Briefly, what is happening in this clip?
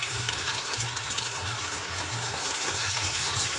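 Marinated chicken 65 pieces deep-frying in hot oil in a kadai: a steady, dense sizzle full of fine crackles.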